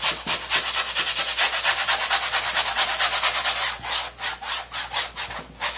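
Bristle paintbrush scrubbing a thin brown underpainting wash into stretched canvas in quick back-and-forth strokes, about three or four a second, working the paint into the weave. The strokes get a little softer about halfway through.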